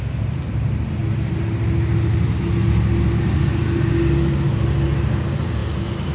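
ED4M electric multiple unit moving alongside the platform close by: a low rumble with a steady hum, swelling in the middle and easing off slightly near the end.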